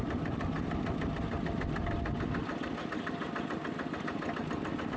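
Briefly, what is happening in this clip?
Two-wheel walking tractor's single-cylinder diesel engine running steadily with a diesel clatter as it pulls a net along.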